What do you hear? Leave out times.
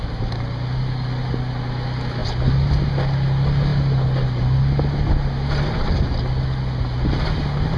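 Off-road 4x4's engine running at low revs as it crawls over a rocky trail, its pitch rising and falling a little with the throttle, with wind buffeting the microphone.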